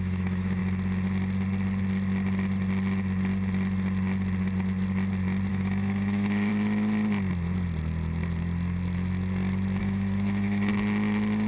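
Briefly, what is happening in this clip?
Early-1980s Suzuki 125 motorcycle engine running under way.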